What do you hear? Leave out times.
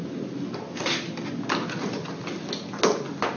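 Scattered clicks and light plastic knocks of hands handling a laptop, about seven in all at uneven intervals, over a steady low hum.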